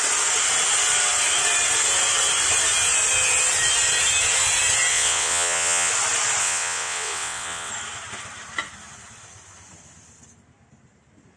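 A handheld electric power tool grinding against a part with a loud, even hiss. About five and a half seconds in it is switched off and spins down with a falling whine, followed by a single click.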